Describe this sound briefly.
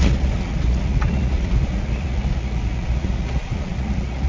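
Steady low rumble of a vehicle's engine and tyres on a dirt forest track, heard from the moving vehicle.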